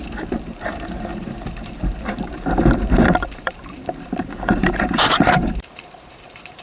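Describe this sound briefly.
Water sloshing and bubbling around an underwater camera as a spearfisherman swims and dives, in irregular bursts mixed with sharp clicks and knocks.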